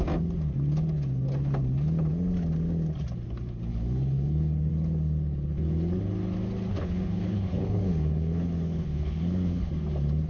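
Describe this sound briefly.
Off-road 4x4's engine working under load on a muddy track, its revs rising and falling again and again, with a few knocks mixed in.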